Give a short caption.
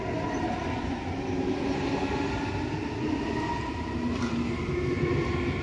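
A DB class 423 electric multiple unit accelerates past at close range, its electric traction drive whining over the rumble of wheels on rail.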